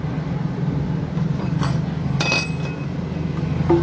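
Metal clinks from the hand tools, a ringing one about two and a half seconds in. Near the end comes a single knock of a rubber mallet on a steel pipe used as a drift, tapping the rubber bearing seal into the motorcycle's rear wheel hub.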